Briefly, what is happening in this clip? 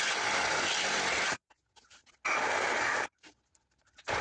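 Reciprocating saw (Sawzall) cutting through the steel leaf-spring hanger on a truck frame, in three bursts.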